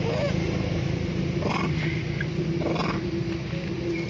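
Long-tailed macaques giving short calls: a brief wavering call near the start, then two sharper calls about a second apart, over a steady low hum.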